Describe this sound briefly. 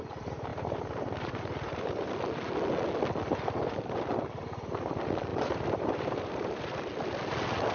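Wind rushing over the microphone, mixed with the running noise of a vehicle driving along a dirt track; a steady rushing noise that swells and eases.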